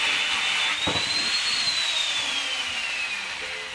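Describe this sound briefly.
A machine running with a steady high whine over a hiss.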